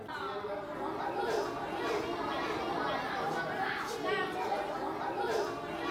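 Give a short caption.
Many voices chattering at once, a group of schoolchildren talking over each other with no clear words.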